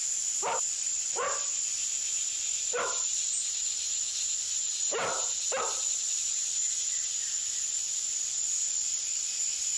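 A dog barking five times, single short barks spaced out over the first half, the last two close together, over a steady high hiss.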